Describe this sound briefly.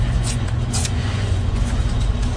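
Paper being handled at a craft table: irregular light rustles and ticks of paper and small tools, over a steady low hum.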